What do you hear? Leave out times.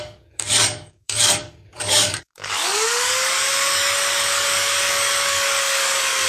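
A steel knife blank in a bench vise being worked by hand. It opens with rapid hand sawing that makes the metal ring.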